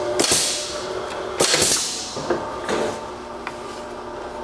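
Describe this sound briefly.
Norfield 450FTS flow-thru stop stitcher running a cycle.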